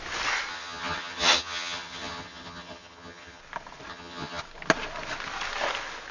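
Rustling of a shell jacket and clothing and shuffling on an artificial-turf floor mat as a person shifts position and kneels, with a loud swish about one and a half seconds in and a single sharp click a little past halfway.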